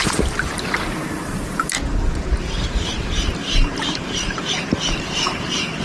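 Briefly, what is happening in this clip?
Shallow sea water sloshing around a wading angler.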